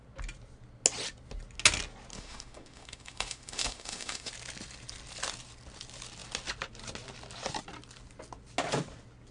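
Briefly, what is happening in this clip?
Plastic shrink-wrap crinkling and tearing as it is worked off a sealed trading-card box, in irregular crackles with a few sharp louder snaps.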